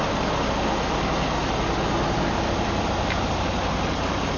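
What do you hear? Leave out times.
Scania G400 tipper's six-cylinder diesel engine idling steadily.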